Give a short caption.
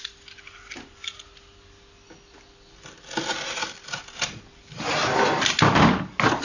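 Bosch L-Boxx hard plastic tool case being handled and opened: clusters of knocks, clicks and rattles as it is moved, its latches unsnapped and the lid lifted.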